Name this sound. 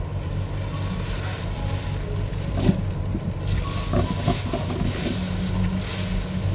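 plastic cape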